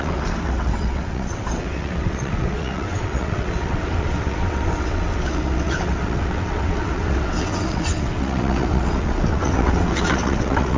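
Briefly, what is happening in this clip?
Heavy diesel earthmoving machinery running steadily, with a few short knocks along the way.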